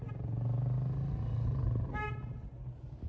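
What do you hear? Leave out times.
Motorcycle engine running while riding in traffic.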